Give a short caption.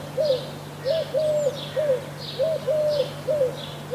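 Birds calling at dawn.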